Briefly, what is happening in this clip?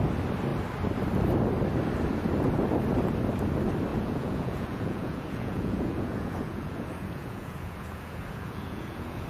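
A commuter train rumbling away with wind on the microphone.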